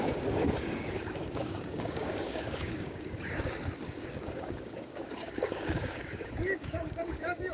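Wind buffeting the microphone over sea water surging and splashing against shoreline rocks, with a brief hiss about three seconds in.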